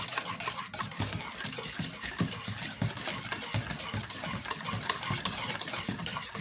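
Wire whisk beating a thick mayonnaise coleslaw dressing in a stainless steel bowl: a rapid, rhythmic run of clicks and scrapes as the wires strike the metal, several strokes a second.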